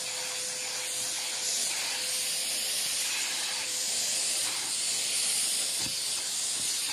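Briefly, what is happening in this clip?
Handheld vacuum cleaner running steadily, a loud hissing rush of air with a faint steady motor whine under it, as its nozzle is drawn over a cat's fur to pull out fleas.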